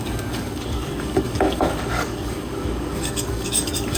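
Knife sawing through a cooked meatloaf on a wooden cutting board: faint scraping strokes, with two sharp knocks a moment apart about one and a half seconds in.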